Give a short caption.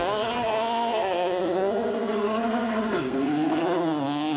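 Rally car engine revving hard on a gravel stage, its pitch climbing and falling with the throttle.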